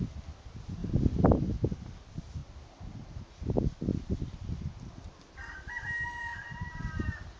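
Wind buffeting the microphone in irregular gusts, with a rooster crowing once in the second half, a single call lasting about two seconds.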